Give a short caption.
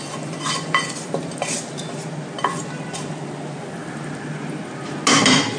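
Metal spoon scraping and tapping the last of a spiced oil tempering out of a small steel pan into a large aluminium pot of dal, in short scattered clinks and scrapes.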